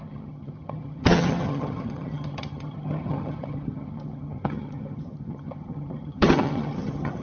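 Fireworks going off: two loud booms, about a second and a half and six seconds in, each echoing away, with scattered smaller pops and crackles between them.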